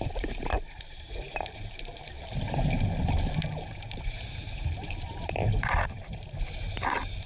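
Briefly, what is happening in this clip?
Underwater sound from a scuba dive: bubbling and gurgling water over a steady low rumble, with scattered sharp clicks and a few short bursts of hiss.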